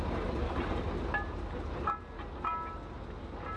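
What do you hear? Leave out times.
Shunting locomotives running steadily as they haul a brake van and short goods wagons past.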